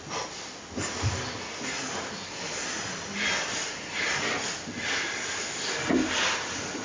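A person's breathy hissing and puffing noises in short, irregular bursts.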